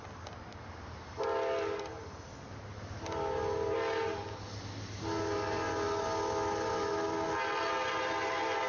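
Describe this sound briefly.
Amtrak GE P42DC locomotive's air horn sounding five blasts as it approaches a grade crossing.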